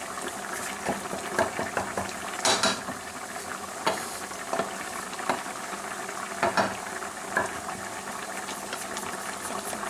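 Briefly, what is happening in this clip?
A flour roux being stirred in a metal pan over the heat, with a steady sizzle. The spoon scrapes and clicks against the pan, with a sharper knock now and then.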